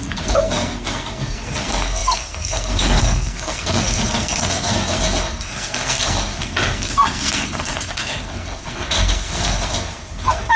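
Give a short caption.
Puppy whimpering.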